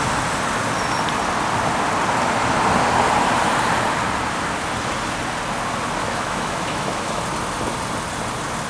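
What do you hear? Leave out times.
City street traffic: cars passing one after another, each a swell of tyre and engine noise.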